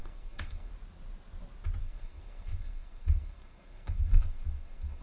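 Scattered clicks of a computer mouse and keyboard at uneven intervals, with dull low thuds from the desk underneath.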